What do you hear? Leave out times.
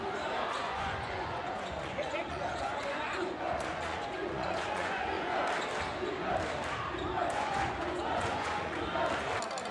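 Crowd noise in a packed high-school gymnasium during a basketball game: many voices shouting and chattering, with a basketball bouncing on the hardwood court.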